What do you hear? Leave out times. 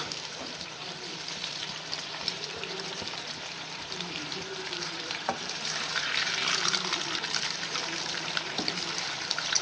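Medu vadas deep-frying in hot oil in an aluminium kadai: a steady sizzle while a slotted spoon moves them about in the oil.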